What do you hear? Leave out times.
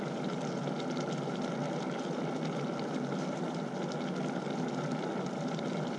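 Steady hiss of a pot of mushroom curry simmering on the hob.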